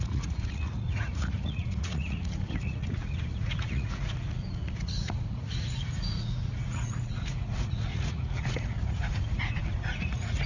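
A dog moving about: many small clicks and a few short high squeaks over a steady low rumble.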